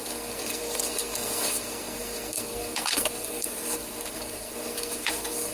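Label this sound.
marker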